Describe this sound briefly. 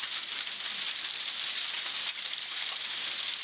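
Heavy rain pouring down steadily, a dense even hiss of drops with no break or thunder.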